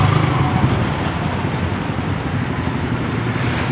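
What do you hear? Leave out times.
Steady road traffic.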